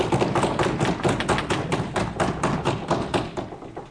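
Small audience applauding: a fast, uneven run of sharp claps that builds, holds, and dies away just before the end.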